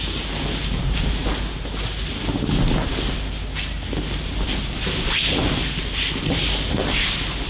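Aikido throws and breakfalls on mats: bodies landing with a few thuds and slaps, the sharpest about halfway through, among shuffling bare feet.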